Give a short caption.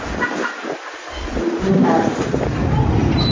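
Passenger train rolling, heard from aboard.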